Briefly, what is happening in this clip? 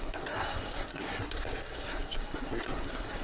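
Bicycle ridden over a rough track: the frame, drivetrain and freewheel clicking and rattling, with the tyres on the loose surface.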